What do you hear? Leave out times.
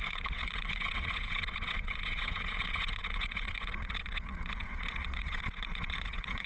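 Mountain bike rolling down a loose stone track, heard through a bike-mounted camera as a steady, loud noise of tyres on stones, frame rattle and wind on the microphone.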